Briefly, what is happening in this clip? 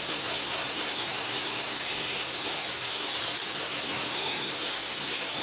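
Steady high-pitched outdoor hiss, with a few faint, short high chirps scattered through it.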